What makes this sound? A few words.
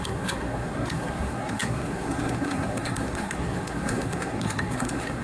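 drive bracket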